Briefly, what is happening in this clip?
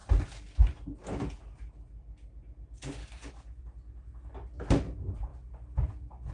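Scattered knocks, clicks and low thuds of things being handled in a kitchen.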